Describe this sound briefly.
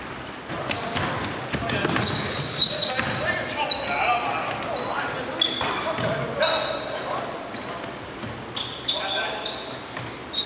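Basketball game on a hardwood gym court: the ball bouncing, sneakers squeaking in short high chirps, and players' voices calling out.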